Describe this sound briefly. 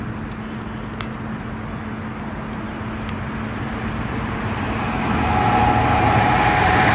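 High Speed Train with Class 43 diesel power cars passing through the station without stopping.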